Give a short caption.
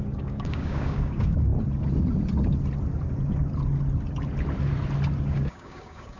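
Sound aboard a small sailing dinghy under way: water moving along the hull and wind on the microphone.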